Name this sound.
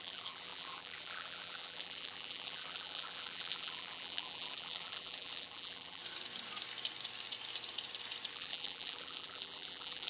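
aerosol spray can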